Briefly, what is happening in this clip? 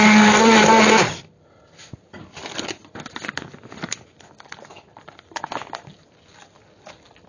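Scarlett 500W immersion blender whisking raw eggs in a bowl, run in three steady bursts.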